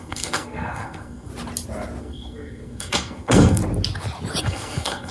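A door thudding shut about three seconds in, with a few lighter clicks and knocks around it.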